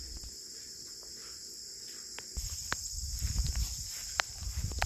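Steady high-pitched trilling of crickets. From about halfway, footsteps in the debris add a low rumble and scattered sharp clicks.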